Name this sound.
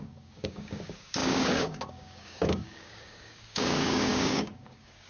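power tool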